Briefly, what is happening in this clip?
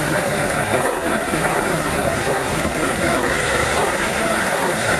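Keikyu 2100 series electric train running at high speed, about 115 km/h, heard from inside a cab. The running noise is continuous.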